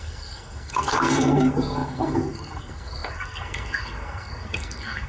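Fermented orange pruno being ladled from a plastic bowl and poured through a funnel into a glass bottle: quiet dipping, splashing and dripping of liquid, louder for a moment about half a second in.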